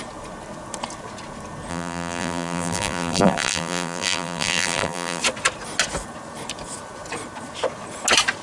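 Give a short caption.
Metal spoon clinking and scraping against a stainless-steel serving platter as burger patties are lifted off onto buns, with scattered sharp clicks of tableware on plates.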